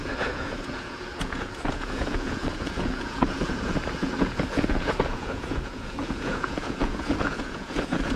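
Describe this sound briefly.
Mountain bike rolling fast down a dirt trail: knobby tyres rumbling over packed dirt with a steady hum, and the chain and frame rattling over small bumps.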